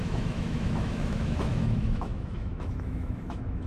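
A vehicle engine idling: a steady low rumble with a constant hum, with a few faint ticks over it.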